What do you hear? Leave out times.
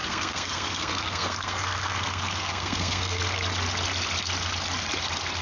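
Muscovy ducks dabbling and drinking in shallow muddy water: a continuous patter of small splashes and water noises, with a low steady hum underneath.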